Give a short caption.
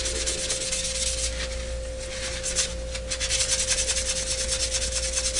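Wadded paper towel buffing graphite powder into the primed surface of a 3D-printed plastic part under firm pressure: a continuous scratchy rubbing that thins briefly between strokes. A thin steady tone hums underneath.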